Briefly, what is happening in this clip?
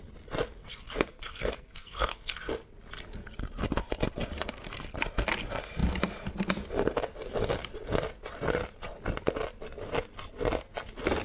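Biting into and chewing a frozen mound of crushed ice: a continuous run of rapid, crisp crunches.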